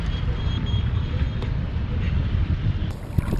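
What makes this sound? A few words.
kayak paddle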